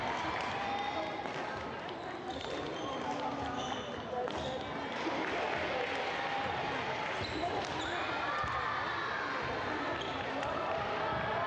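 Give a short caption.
Badminton rally on a wooden gym court: sharp racket strikes on the shuttlecock and players' footsteps, over continuous voices from onlookers in a large hall.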